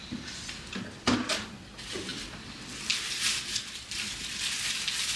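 Takeout food packaging being handled: a sharp snap a little over a second in, like a plastic container lid, then crinkling and rustling through the second half.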